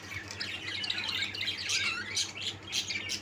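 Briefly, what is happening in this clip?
A flock of caged budgerigars chirping and chattering, many birds overlapping in a dense stream of short, high chirps and squeaks.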